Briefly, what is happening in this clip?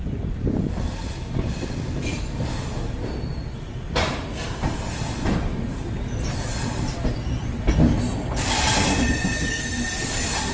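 Passenger train coaches rolling slowly over rail joints and points, heard from an open coach doorway: a steady low rumble with irregular sharp clacks.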